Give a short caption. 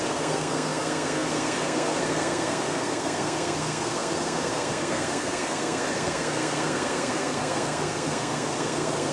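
Steady room noise: an even hiss with a faint low hum and no distinct events.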